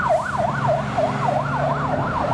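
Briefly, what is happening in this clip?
Fire engine sirens on an emergency run.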